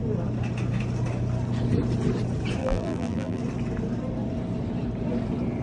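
Supermarket background: a steady low hum with faint voices, and a couple of light clicks about one and a half and two and a half seconds in.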